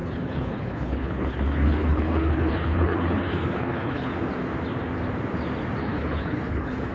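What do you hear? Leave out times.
Steady outdoor city background: a low rumble like distant traffic under a faint steady hum.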